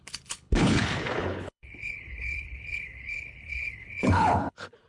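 A short burst of hissing noise about a second in, then a high chirp pulsing about two to three times a second for nearly three seconds, like a cricket, cut off by a brief falling cry near the end.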